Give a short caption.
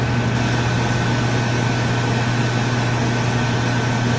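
A steady low hum with a thin high tone over even hiss, unchanging throughout.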